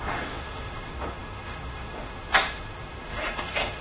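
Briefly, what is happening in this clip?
A handful of light, scattered clicks and taps from hands working on parts and wiring inside a motorcycle's frame.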